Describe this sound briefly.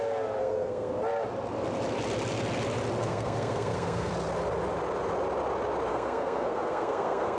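A diesel-electric locomotive hauling a passenger train approaches, its engine rumble growing.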